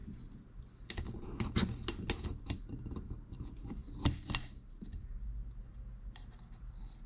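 Irregular light clicks and taps of a plastic oil filter housing cap being handled while its rubber gasket is fitted. A dense run of clicks, then a pause, and one more click near the end.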